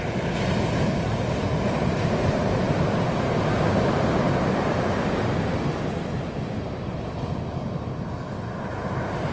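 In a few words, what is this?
ocean waves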